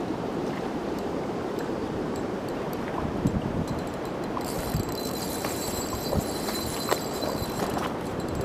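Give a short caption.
River water rushing steadily over a shallow grassy riffle.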